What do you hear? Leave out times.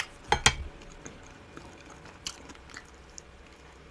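A person chewing food close to the microphone, with scattered small wet mouth clicks.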